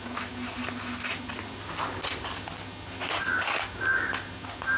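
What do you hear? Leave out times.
Paper and plastic wrapping crinkling and tearing in irregular rustles and crackles as a piece of wrapped glassware is unwrapped by hand.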